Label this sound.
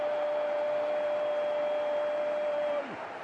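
commentator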